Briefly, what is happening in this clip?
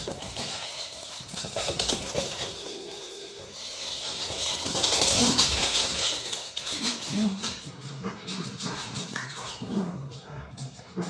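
Two Pembroke Welsh corgis running and play-fighting on a laminate floor: quick clicks and scrabbling of claws.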